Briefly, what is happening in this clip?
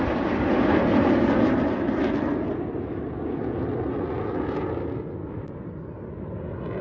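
Military aircraft passing overhead in a display flypast.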